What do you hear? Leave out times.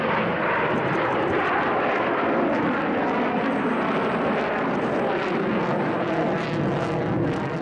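F-22 Raptor's twin F119 turbofan engines, a loud continuous jet roar as the fighter flies its display.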